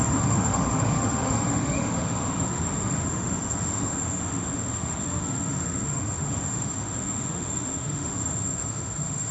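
Steady rumbling background noise with a constant high-pitched whine above it.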